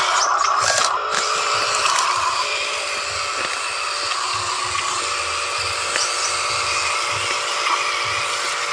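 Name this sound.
RC truck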